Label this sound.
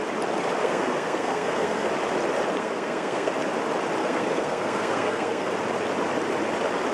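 river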